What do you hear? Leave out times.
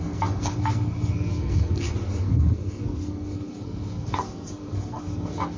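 Paint brush bristles scratching and dabbing on a welded steel-pipe stand in short, scattered strokes, over a steady low hum.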